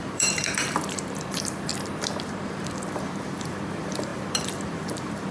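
A metal spoon stirring and mashing guacamole in a ceramic bowl: three ringing clinks of spoon on bowl in the first second, then soft scraping and squelching with occasional light ticks.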